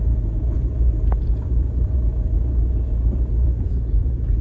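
Steady low road and engine rumble heard inside the cabin of a Ford Transit Connect van on the move.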